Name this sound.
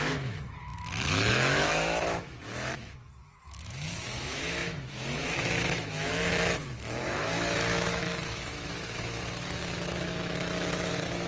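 truck burnout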